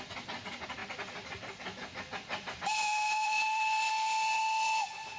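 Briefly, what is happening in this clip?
Narrow-gauge steam locomotive working, its exhaust beating in a steady rapid rhythm.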